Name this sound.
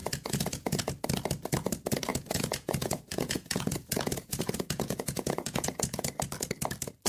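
horse hooves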